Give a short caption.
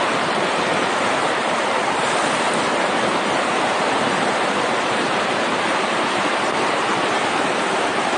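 Steady rushing of the Yarra River in flood, a swollen, fast-moving body of brown floodwater running over its banks.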